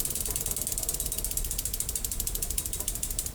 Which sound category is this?
Sound effects > Other mechanisms, engines, machines